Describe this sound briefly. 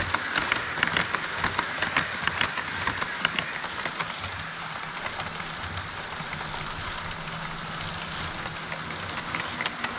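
HO-scale model trains running on the layout track: an E5 Shinkansen model and an EH200 electric locomotive model hauling tank wagons.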